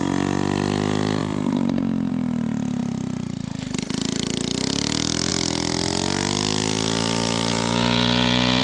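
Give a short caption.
Honda QA50 minibike's small single-cylinder four-stroke engine running under way.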